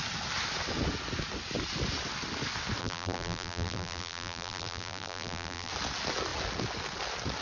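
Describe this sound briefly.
Hurricane-force wind gusting across the microphone in irregular low buffets, over a steady hiss of rain.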